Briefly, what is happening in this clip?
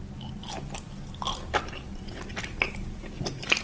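Close-miked chewing of wine gums: irregular wet mouth clicks and smacks as the chewy gummy sweets are worked between the teeth.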